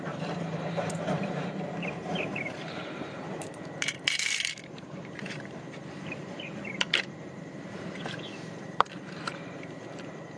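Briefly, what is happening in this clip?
Pearls clicking against shell as fingers pry them from freshwater mussel flesh and drop them into an open shell.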